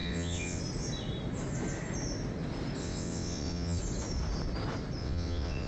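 Birdsong from a bird video playing through a TV's speakers: many short, high chirps and whistles, over a steady background hiss.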